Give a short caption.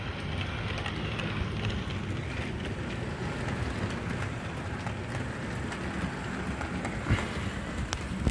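HO scale model freight cars rolling along plastic-roadbed sectional track.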